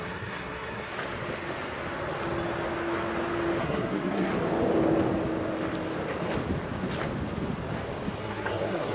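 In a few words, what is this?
wind noise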